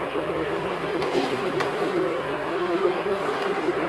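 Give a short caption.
Steady rush of a fast-flowing river.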